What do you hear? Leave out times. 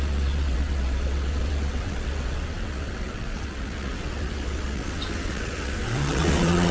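City street traffic with a steady low rumble.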